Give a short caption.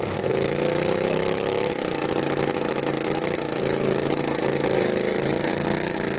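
Garden tractor engine running at high revs during a pull. It runs steadily, with the pitch wavering and dipping briefly a few times.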